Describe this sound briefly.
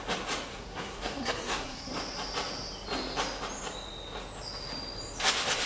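A wide flat paintbrush dabbing and scrubbing against stretched canvas in quick rhythmic strokes.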